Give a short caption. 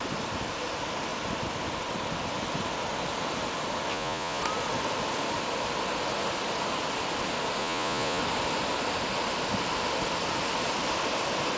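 Ocean surf on a beach.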